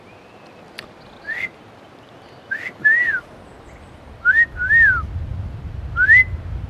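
A repeated two-note whistled animal call, a short rising note followed by a note that rises and falls, about every one and a half seconds. A low rumble joins about halfway through.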